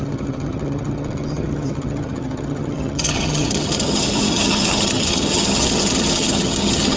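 A machine hums steadily. About three seconds in, a stick-welding arc strikes and crackles and hisses steadily as a hot pass is run with a 5 mm rod over a repaired blowout. Just after the arc strikes, the hum gets deeper and stronger as the machine takes the load.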